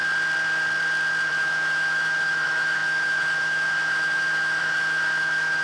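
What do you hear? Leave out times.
Electric motor and propeller of an FPV model aircraft, whining steadily as heard through the onboard camera.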